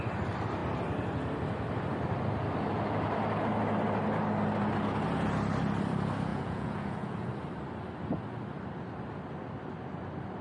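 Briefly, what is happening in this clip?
Street traffic.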